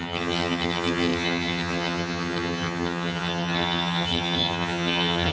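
Busy city street traffic noise from passing vehicles. A high-pitched vehicle horn honks over it in the second half, and the sound cuts off abruptly just before the end.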